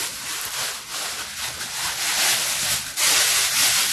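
Plastic wrap rustling and crinkling as it is pulled off and handled, louder for the last second or so.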